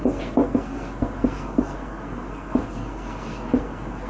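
Marker pen writing on a whiteboard: a run of short, irregular strokes and taps as letters are written.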